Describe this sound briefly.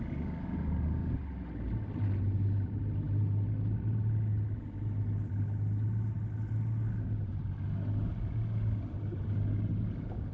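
Tohatsu outboard motor running steadily with the boat under way.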